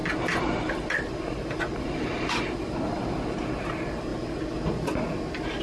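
A fork spreading ricotta over lasagna sheets in a nonstick pan: soft scraping with a few light, irregular clicks of the metal fork against the pan and pasta, over a faint steady hum.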